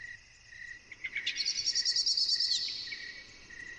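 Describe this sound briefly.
Night chorus of crickets.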